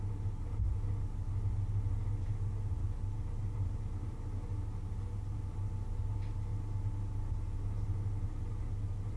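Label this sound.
electrical hum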